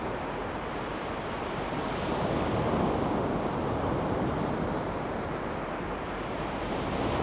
Sizihwan, Gushan District, Kaohsiung - on the beach
Sound of the waves, on the beach
Zoom H2n MS+XY